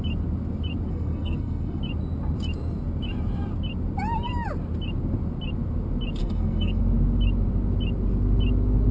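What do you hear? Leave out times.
Road and engine rumble from inside a car moving slowly through traffic.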